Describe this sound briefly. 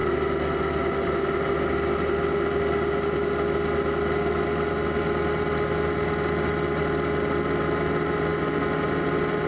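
Kawasaki ZZR1400's inline-four engine running steadily at cruising speed, heard from the rider's seat, its pitch holding nearly constant.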